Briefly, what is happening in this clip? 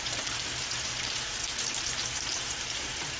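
Pork belly (samgyeopsal) and kimchi sizzling on a flat griddle: a steady frying hiss with fine crackling pops.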